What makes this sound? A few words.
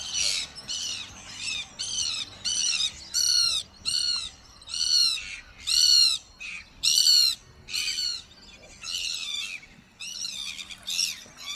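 gull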